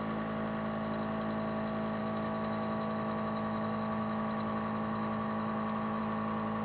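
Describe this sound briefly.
Charpy specimen milling machine running its cutting cycle.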